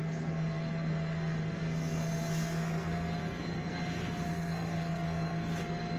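MAN Lion's Classic city bus with a CNG engine and Voith DIWA automatic transmission, heard from inside the cabin. It gives a loud steady drone with a steady whine above it, which drifts slightly upward in pitch; the transmission is known for being noisy.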